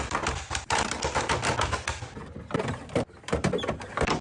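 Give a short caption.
Plastic fridge bins and packaged food and drinks, such as milk cartons and yogurt cups, being handled and set in place: a dense, fast run of clacks, taps and knocks.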